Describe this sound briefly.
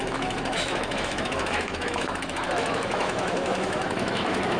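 Bicycle freewheel hub ticking steadily as the bike is wheeled along.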